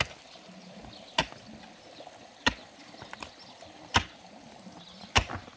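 Pickaxe striking stony ground: five sharp blows, about one every second.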